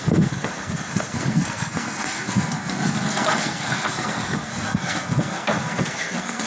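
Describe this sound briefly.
Plastic milk crate being pushed and scraped across a rink surface, mixed with the scrape of small hockey-skate blades, as an uneven, continuous scraping.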